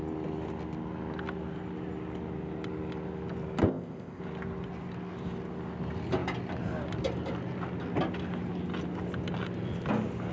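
An engine running at a steady idle, with a few short knocks and bits of background voices from about three and a half seconds in.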